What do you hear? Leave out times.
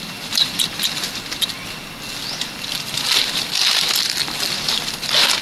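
Dry fallen leaves crackling and rustling underfoot as a macaque walks over the leaf litter.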